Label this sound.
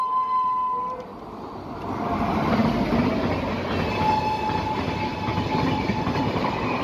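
train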